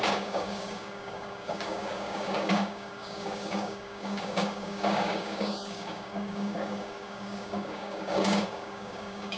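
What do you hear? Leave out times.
Sewer inspection camera being retrieved, its push cable pulled back out of the pipe: irregular clicks and knocks, a few louder sharp ones, over a steady low hum.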